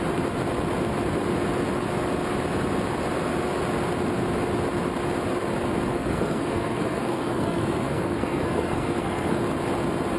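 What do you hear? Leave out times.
An FPV drone's electric motors and propellers running steadily through a flight, heard from the onboard camera as a steady hum under a rush of wind noise. The hum sinks slightly in pitch over the stretch.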